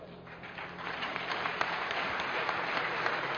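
Congregation applauding, swelling about half a second in and then holding steady.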